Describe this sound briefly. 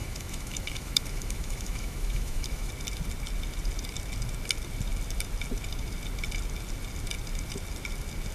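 Underwater ambience picked up by a submerged camera: a steady hiss dense with fine crackling clicks, broken by a few dull knocks.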